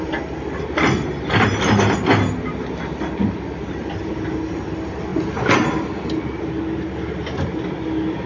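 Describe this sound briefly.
Kobelco SK200 hydraulic excavator's diesel engine running steadily while it digs.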